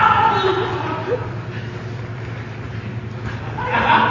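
Players' voices calling out during an indoor soccer game, echoing in a gymnasium, loudest in the first second and again near the end, over the general noise of play on the hard floor.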